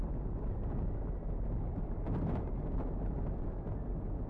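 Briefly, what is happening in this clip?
Car driving over a badly potholed road, heard from inside: a loud steady rumble of tyres and engine.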